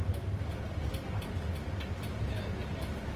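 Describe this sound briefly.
Steady low rumble of a funicular car running on its track, heard from on board, with faint muffled voices in the background.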